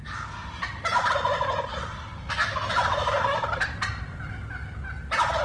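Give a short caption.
Wild turkey gobbling again and again.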